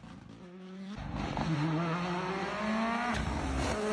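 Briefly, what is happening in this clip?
Ford Puma Rally1 rally car's 1.6-litre turbocharged four-cylinder engine, driven hard on a tarmac road: revs rise and fall through gearchanges over several passes.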